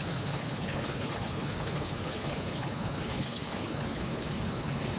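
Automatic paint spraying machine running: compressed-air spray guns hissing steadily over a low machine hum.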